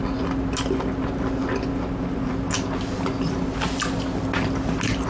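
A person chewing a mouthful of ramen noodles close to the microphone, with about six short wet mouth clicks and smacks spread through, over a faint steady hum.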